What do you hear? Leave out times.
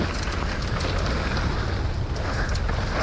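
Mountain bike ridden fast down a trail: steady wind buffeting the microphone, with the rattle and many short knocks of the tyres and bike over rough ground.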